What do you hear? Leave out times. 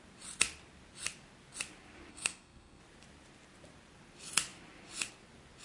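Scissors snipping the fluffy ends of a brushed 100% cotton macramé-cord pompom to trim it: about fifteen short, crisp snips at an uneven pace.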